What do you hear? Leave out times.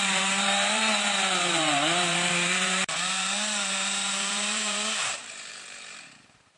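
Two-stroke chainsaw cutting a tree stump close to the ground, its pitch dipping again and again as the chain bogs into the wood.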